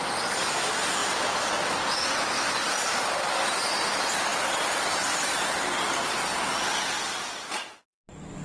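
Onboard audio from a 1/8-scale RC car driving over a dirt track: a steady rushing noise of tyres, drivetrain and wind on the camera. It cuts off abruptly near the end.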